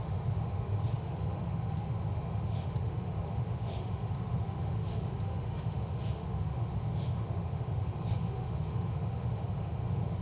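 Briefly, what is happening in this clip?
Bard 2.5-ton wall-mounted heat pump running steadily in heat mode: a steady low hum with a fainter steady tone above it.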